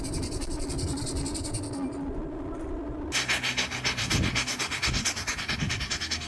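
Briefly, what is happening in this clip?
Homemade steam motorcycle's steam engine exhausting in rapid, even chuffs with a hiss of steam as it runs at speed.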